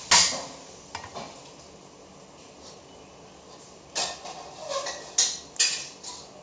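Sharp clicks and knocks of kitchen items being handled. The loudest comes about half a second in, two lighter ones follow a second later, and a cluster of four or five comes near the end.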